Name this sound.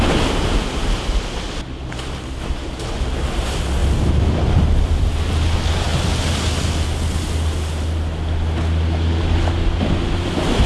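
ocean waves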